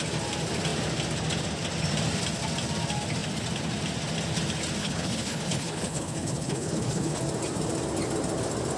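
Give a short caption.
Combine harvester running while cutting paddy rice: a steady, loud engine drone with fast clattering from the cutting header and reel.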